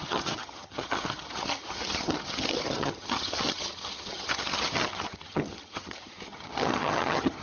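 Black plastic film and bubble wrap crinkling and rustling as the wrapping is pulled and torn off a parcel, with one sharp snap a little past halfway.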